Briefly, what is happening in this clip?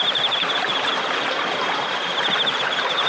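Steady rush and splash of water from a turning wooden water wheel and its stream.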